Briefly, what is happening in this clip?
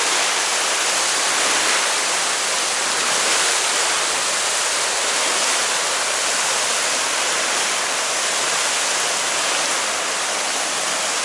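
A huge shoal of striped catfish splashing and thrashing at the water's surface in a feeding frenzy as feed pellets are poured in: a steady, dense rushing of churned water.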